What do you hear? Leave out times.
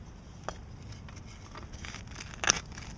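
Gloved hand digging through loose soil, a string of irregular short scrapes and crunches.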